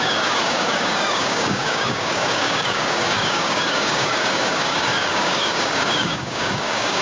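Sea surf washing over a rocky shore, with wind. Over it, a stream of short, high, falling bird calls repeats several times a second.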